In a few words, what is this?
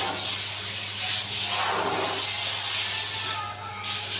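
water sprayer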